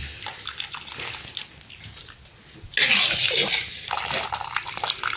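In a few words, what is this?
pouring liquid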